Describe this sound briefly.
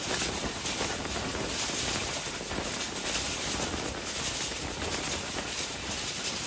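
Passenger train running at speed, heard from an open coach doorway: a steady rush of wind on the microphone mixed with the rumble of wheels on the rails.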